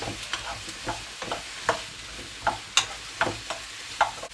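Wooden spatula clacking and scraping against a wide non-stick pan as sliced mushrooms and red onion are stirred, about twice a second and irregular, over a light sizzle of frying in oil. The mushrooms have given up their water and are starting to fry.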